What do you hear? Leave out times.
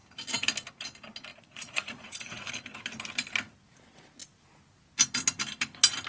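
Tension rods on a Sonor Signature snare drum being turned to tighten a new batter head, clicking rapidly like a ratchet as they pass the snap-lock fittings.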